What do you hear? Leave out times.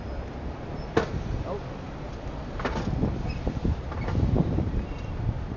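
City road traffic with double-decker buses and cars running past, a steady low rumble.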